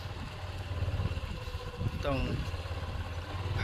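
Motorcycle engine running steadily at low speed, a low even hum.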